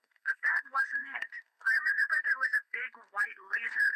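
Speech only: a narrating voice, thin and filtered like a telephone line.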